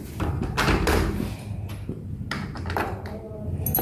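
A few light metal taps and clinks as a stainless-steel idli stand is set down into a steamer pot, the sharpest knock, with a short metallic ring, near the end.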